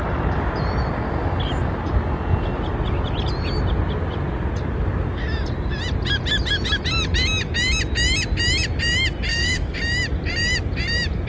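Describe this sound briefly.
A large flock of birds calling.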